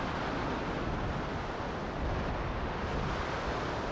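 Surf washing in along a beach under steady wind, with a gusty low rumble of wind buffeting the microphone.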